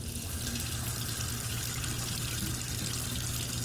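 Water running steadily in a bathroom, a continuous rush that starts suddenly.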